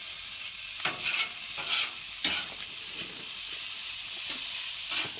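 Chorizo, potatoes and egg sizzling on a hot griddle, with a utensil stirring and scraping the food and knocking on the griddle a handful of times, loudest about two seconds in.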